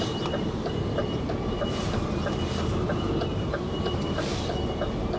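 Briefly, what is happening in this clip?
A heavy goods vehicle's reversing alarm beeping in an even, repeating pattern over the steady rumble of the lorry's diesel engine, heard from inside the cab as the articulated truck manoeuvres at low speed.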